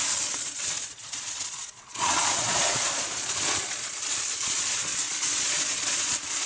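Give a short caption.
Clear plastic film covering a large diamond painting canvas crinkling as hands smooth and lift it: a loud, continuous crackly rustle.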